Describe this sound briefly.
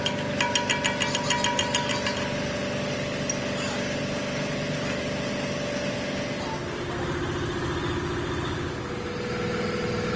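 An engine running steadily, its pitch stepping down and back up a few times.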